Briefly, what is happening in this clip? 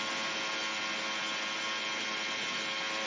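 Tomos Targa moped's 49cc two-stroke single-cylinder engine running on the road.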